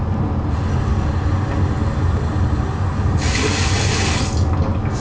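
A water tap runs briefly, for about a second starting about three and a half seconds in, adding a little water for lathering shaving soap. A steady low hum lies under it throughout.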